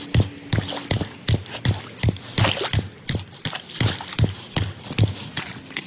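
A steel pipe wrench striking and cracking the ice crust on a plastic stock tank, in rapid, evenly spaced blows of about two and a half a second.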